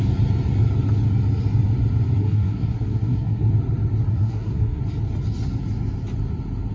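Case CX350B excavator's diesel engine idling steadily: a low, even rumble.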